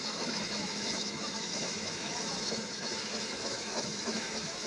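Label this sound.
steam locomotive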